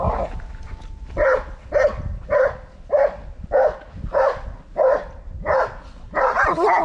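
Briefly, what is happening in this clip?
Dog barking.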